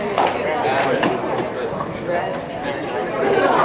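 Several people chattering at once, voices overlapping with no single speaker standing out.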